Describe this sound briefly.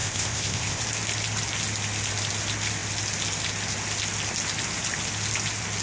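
Steady rain falling on a lawn, a driveway and parked cars: a dense, even hiss of countless drops.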